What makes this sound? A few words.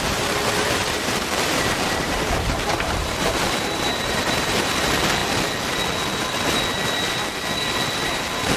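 train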